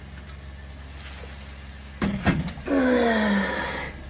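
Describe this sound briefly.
Compressed air blowing from an air-hose nozzle into a model boat's hull.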